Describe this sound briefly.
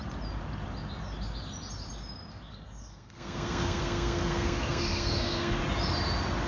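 Small birds singing and chirping in a garden over steady outdoor background noise.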